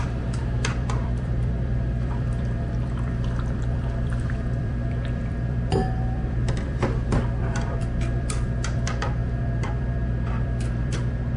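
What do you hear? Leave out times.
Chopsticks tapping and scraping against a nonstick frying pan as a block of instant noodles is loosened in water, with scattered sharp clicks.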